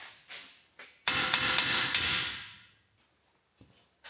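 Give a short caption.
Hammer blows on the front wheel hub bearing unit of a 2016 Volkswagen Jetta, knocking it out of the steering knuckle.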